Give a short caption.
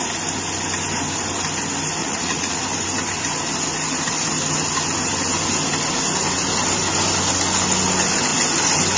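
Combine harvester running steadily under load as it works through the crop, its engine hum and a dense hiss slowly growing louder as the machine comes closer.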